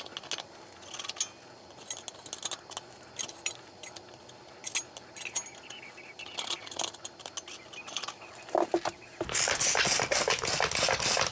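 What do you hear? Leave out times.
A metal screwdriver clinks and scrapes against a Briggs & Stratton engine block, with paper towel rustling as it is packed into the valve chamber.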